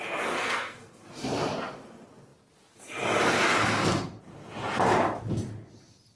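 Wuko 3352 hand roll bender's rollers running along the edge of a long strip of sheet-metal coil stock, pushed back and forth in rolling runs of about a second each with short pauses between, creasing a roof valley. A sharp metallic bang about four and a half seconds in.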